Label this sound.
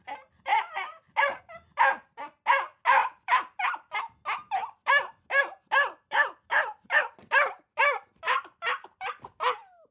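dog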